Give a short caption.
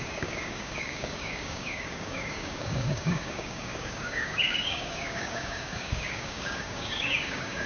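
Forest birds calling.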